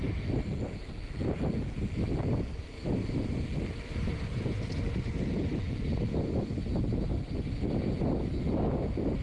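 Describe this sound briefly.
Wind buffeting the microphone of a moving rider, a loud, rough rumble.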